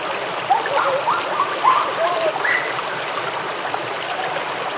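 Shallow stream running over rocks, a steady rush of water. A few faint short calls come through it in the first three seconds.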